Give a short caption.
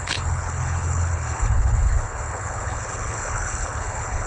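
Insects, crickets by their sound, keep up a steady high-pitched drone.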